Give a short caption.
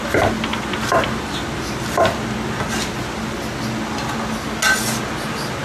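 Knife blade knocking on a wooden cutting board as tomatoes are chopped by hand.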